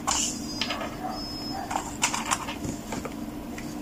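A few light plastic clicks and taps of hands handling a toy fashion doll, two of them close together about two seconds in.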